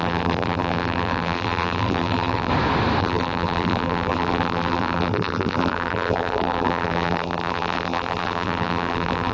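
Steady city street traffic noise, swelling for about two seconds around the middle as a vehicle passes.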